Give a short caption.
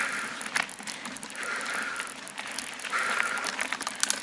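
Mountain bike rolling fast down a dirt forest trail: tyre noise on the ground with the chain and frame rattling and knocking over roots and rocks.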